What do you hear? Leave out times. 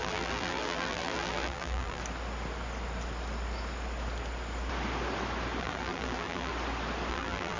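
Steady rushing of a flowing river, with a low rumble under it.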